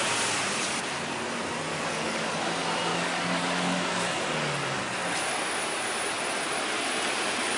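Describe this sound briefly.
Road traffic.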